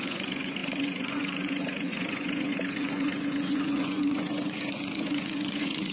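A motor running steadily at constant speed, giving an even hum that holds one pitch throughout, with a high hiss above it.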